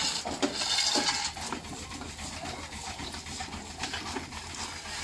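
Steel shovel scooping broken brick and stone rubble, with gritty scrapes and clatters, loudest just after the start. Under it runs the steady rumble of a belt-driven stone crusher powered by a portable steam engine.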